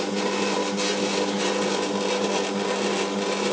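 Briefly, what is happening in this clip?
Electric boilie-rolling machine's motor running with a steady hum.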